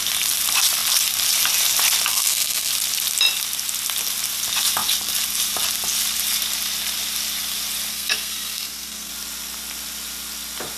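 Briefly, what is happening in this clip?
A few separate knocks and taps of kitchen work.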